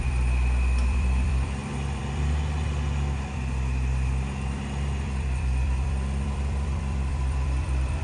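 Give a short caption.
A 2014 Corvette Stingray's 6.2-litre LT1 V8 idling steadily right after its first start-up with a newly fitted A&A centrifugal supercharger, a thin steady high whine riding above the engine.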